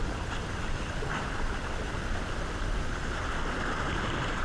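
Wind buffeting the microphone over the wash of sea waves against concrete breakwater blocks.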